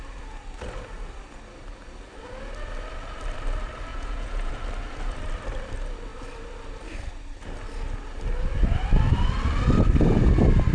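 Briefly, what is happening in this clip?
Himoto RC car's upgraded electric motor whining, its pitch rising and falling in repeated arcs as the throttle is worked, over a low rushing noise.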